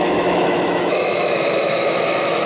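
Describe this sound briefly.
RC model tractor (MB trac 1800) running steadily as it hauls a loaded trailer over soil, an even engine-like hum.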